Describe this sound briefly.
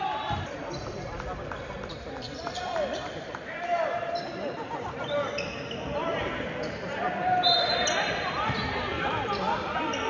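A basketball dribbled and bouncing on a gym's hardwood court, with the voices of players and spectators around it, in a large indoor gym.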